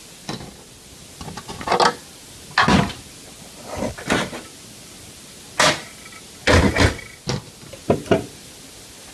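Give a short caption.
Irregular handling noises: scattered light clicks, knocks and scrapes of objects being moved about.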